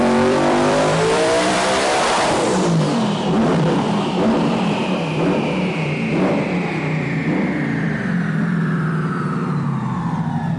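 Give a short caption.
Turbocharged Ford GT V8 on a chassis dyno.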